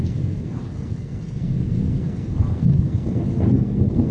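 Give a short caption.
Steady rain with thunder rumbling low.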